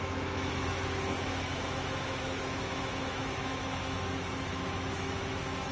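Engine of a road-rail welding truck running steadily: an even, low drone with a steady hum above it.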